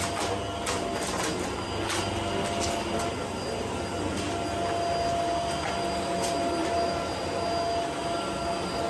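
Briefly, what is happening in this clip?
Hart Pro upright vacuum running on carpet, its motor giving a steady whine, with crackling and rattling as it sucks up crunchy, colourful debris.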